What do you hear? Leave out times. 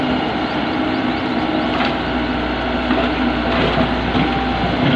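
Diesel engine of a compact tracked excavator running steadily while it digs soil, with a few sharp knocks from the work scattered through.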